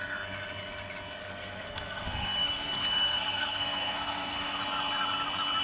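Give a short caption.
Small electric refrigerant vacuum pump running steadily as it pulls a vacuum on a split air conditioner's refrigerant lines.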